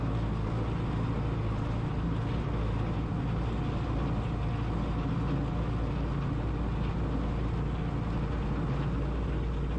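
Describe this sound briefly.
Belarus 825 tractor's non-turbo diesel engine running steadily as the tractor drives, heard from inside the cab.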